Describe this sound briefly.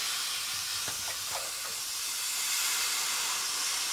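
Steady hiss at a freshly brazed copper refrigerant line-set joint on the evaporator coil as a rag is worked around the hot joint.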